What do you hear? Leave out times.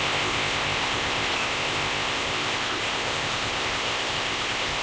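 A steady, even hiss of noise that does not change.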